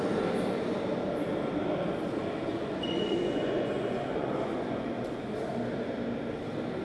Tate Britain - Stairs Featuring David Tremlett
Recorded halfway up the stairs that feature the David Tremlett artwork. At about 01:45 there is the sound of a helicopter flying overhead. The louder noise towards the end is the sound of a refreshments trolly being wheeled past the entrance to the Queer British Art 1861 - 1967 exhibition. Recorded on a Zoom H2n.